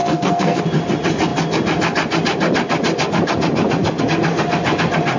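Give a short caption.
C12-class steam tank locomotive working a train, its exhaust beating in rapid, even chuffs.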